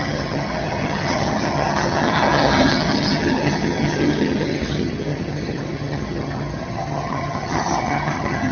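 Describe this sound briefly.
Freight train cars rolling past at speed.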